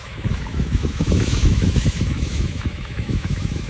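Wind buffeting the microphone: a low, irregular, gusting rumble.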